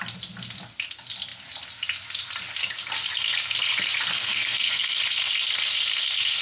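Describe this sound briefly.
Chicken feet, fish and beef sizzling as they fry together in a pan.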